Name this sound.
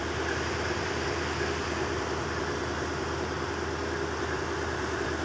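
boat engine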